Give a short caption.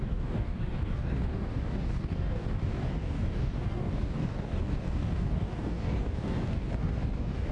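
Wind buffeting the microphone of a camera mounted on a flying radio-control Twin Otter model aircraft, a steady rushing noise heaviest in the low end, with a faint hum from its twin propellers underneath.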